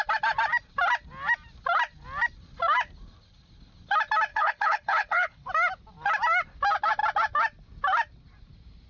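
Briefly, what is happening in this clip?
Geese honking.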